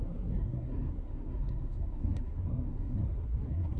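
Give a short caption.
Car cabin noise while driving: a steady low rumble of engine and tyres on the road.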